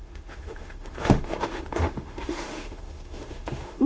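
Packaging being handled, crinkled and torn open by hand to unwrap an item, with a sharp crack about a second and a quarter in and a stretch of higher tearing rustle about halfway through.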